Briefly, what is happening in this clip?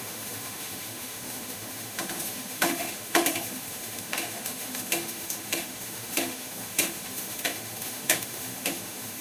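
A single rui fish kabab frying in hot oil in a pan, a steady sizzle.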